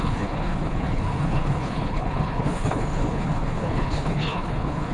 from Middle Yanji Road Station to Anshan Xincun Station, Binaural recording, Zoom H6+ Soundman OKM II